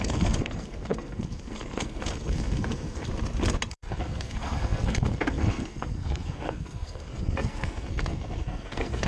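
Empire mountain bike riding fast down a dirt trail: tyres rumbling over the ground with wind on the microphone, and frequent rattling knocks from the bike over roots and bumps. The sound cuts out for an instant about four seconds in.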